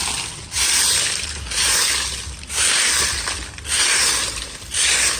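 Stiff-bristled broom sweeping dry fallen leaves over bare earth: a rhythmic swish about once a second, six strokes.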